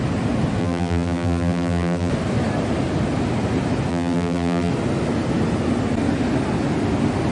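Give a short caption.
Steady rushing of a waterfall cascading over rocky steps.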